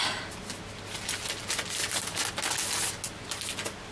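Sheets of letter paper rustling as they are handled and leafed through: a soft swish at the start, then light, scattered rustles and ticks.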